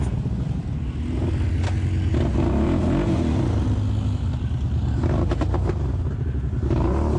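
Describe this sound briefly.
Kawasaki KFX 700 ATV's V-twin engine revving up and down over and over as the quad works through thick, peanut-butter-like mud.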